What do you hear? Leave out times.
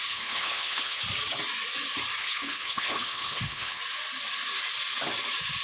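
Mutton pieces frying in hot oil in a pressure cooker pot while being stirred with a spatula: a steady sizzle, with scattered light knocks and scrapes of the spatula against the meat and pot.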